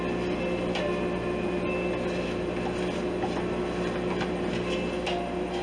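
A plastic whipped-topping tub being emptied and scraped out over a plastic mixing bowl, giving a few light taps and clicks, the clearest about half a second in and near the end. Under it runs a steady hum.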